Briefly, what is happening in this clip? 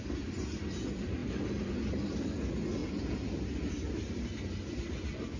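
Steady, loud rumble of the steel wheels of a rock train's open-top freight cars rolling past on the rails.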